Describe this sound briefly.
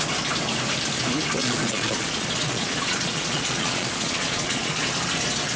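Water running and splashing steadily, a continuous gush.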